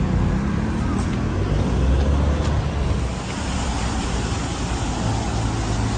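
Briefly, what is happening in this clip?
Road traffic.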